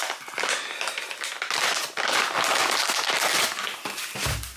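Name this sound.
packaging bag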